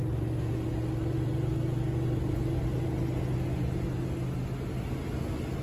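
Bus engine running steadily at speed, heard from inside the cabin: a continuous low drone with a steady hum above it, easing slightly near the end.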